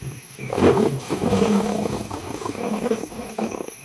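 Lions growling and snarling in an aggressive confrontation: a loud snarl about a second in, then drawn-out rough growls that die down near the end.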